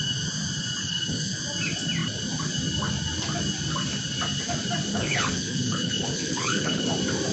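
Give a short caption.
Cicadas buzzing in a steady high-pitched chorus.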